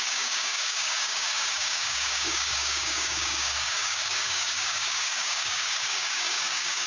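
Breaded chicken pieces deep-frying in a large pan of palm oil: a steady, dense sizzle of oil bubbling hard around the pieces, partway through their roughly eleven-minute fry.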